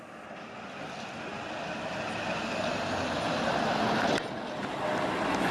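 A road vehicle approaching, its noise growing steadily louder throughout, with one sharp click about four seconds in.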